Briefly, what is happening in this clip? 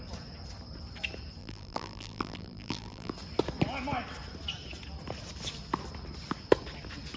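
Tennis balls being struck by rackets and bouncing on a hard court during rallies, as sharp irregular pops, with players' footsteps between them. A steady high-pitched whine runs underneath.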